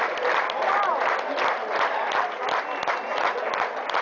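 An audience applauding with dense, steady clapping, with voices calling out from the crowd over it.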